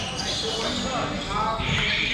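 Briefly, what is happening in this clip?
A basketball bouncing on a hardwood court again and again in a large, echoing sports hall, with players' voices calling and a few short high squeaks.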